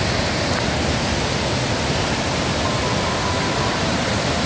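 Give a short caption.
Steady rushing of a waterfall and its creek cascading over rocks, a constant hiss with no breaks.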